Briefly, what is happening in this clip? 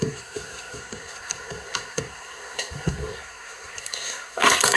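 Light scattered taps and clicks of a wooden skewer and fingers against a paper plate and wooden tabletop.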